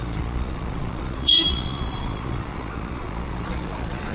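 Steady city street traffic, with one short, loud, high-pitched beep about one and a half seconds in that rings on briefly.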